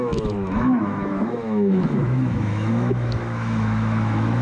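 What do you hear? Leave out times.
Stand-up jet ski engine running under way, its pitch rising and falling several times as the throttle is worked, over the hiss of water spray and wind.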